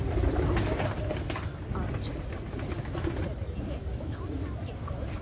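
Domestic pigeons cooing close by, with scattered light clicks and a low rumble underneath.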